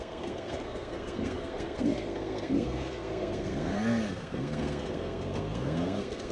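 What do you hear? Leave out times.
Dirt bike engine revving up and down in repeated short throttle bursts.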